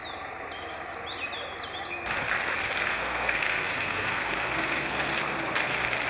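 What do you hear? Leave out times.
Outdoor ambience: small birds chirping over a low background hiss.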